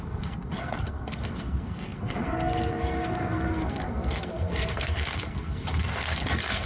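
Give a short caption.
Low wind rumble on the microphone.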